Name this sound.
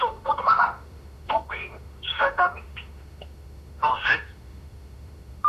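phone speaker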